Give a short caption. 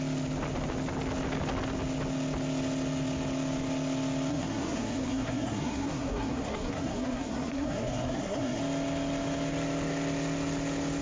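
A 2020 Mercury 115 four-stroke outboard running at low speed.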